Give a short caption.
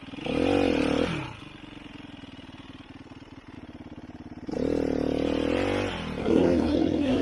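Sherco 3.0i F 300 cc four-stroke single-cylinder enduro motorcycle engine revved in repeated short bursts, its pitch rising and falling within each burst, dropping back to a low idle in between while the bike is ridden slowly over steep, rocky ground.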